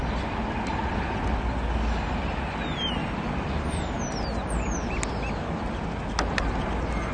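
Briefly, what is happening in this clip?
Pacific National NR class diesel-electric locomotive running light engine, its diesel giving a steady low rumble.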